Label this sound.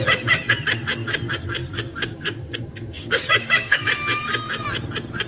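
laughter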